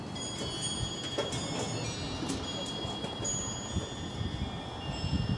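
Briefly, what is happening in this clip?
Wind chimes ringing, with several high tones struck at irregular moments that overlap and fade slowly.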